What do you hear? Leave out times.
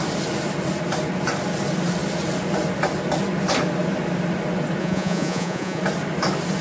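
Metal wok spatula scraping and knocking against a wok as noodles are stir-fried, in short irregular clicks and scrapes over the steady low roar of a gas wok burner.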